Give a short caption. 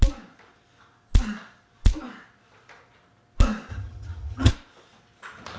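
Play-wrestling impacts in a small living room.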